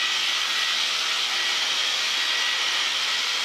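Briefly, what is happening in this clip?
Electric sheep shears running steadily with a high-pitched whine as the cutter is worked through a ram's fleece.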